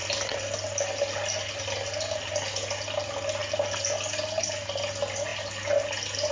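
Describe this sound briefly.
Aquarium water bubbling and dripping over a steady low hum, as from an air pump aerating the tank.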